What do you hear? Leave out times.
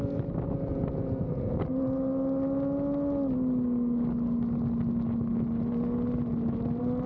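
Yamaha R6 inline-four engine at high revs, heard from on board, its pitch climbing and falling with throttle and gear changes.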